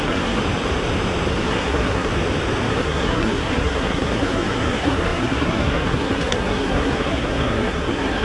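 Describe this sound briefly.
Rushing water of a mountain headwater stream, a steady loud rush.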